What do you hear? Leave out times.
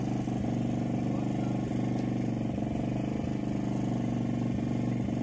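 An engine runs steadily throughout, a constant low drone that does not change in pitch.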